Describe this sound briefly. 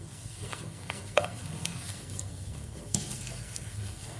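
Metal tongs clicking and scraping on the steel plate of a rolled ice cream machine as the rolls are gripped and lifted, in a handful of scattered sharp knocks. A steady low hum lies underneath.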